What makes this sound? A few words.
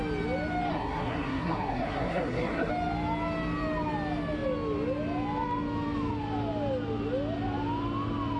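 siren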